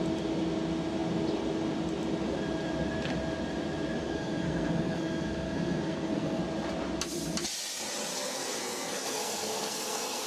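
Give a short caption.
Steady hum from the CNC plasma table while the torch is lowered to the plate.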